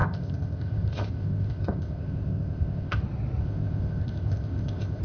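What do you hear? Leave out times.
Steady low rumble of lab ventilation, likely a fume hood's exhaust fan.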